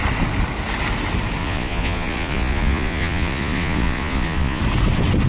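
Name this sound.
wind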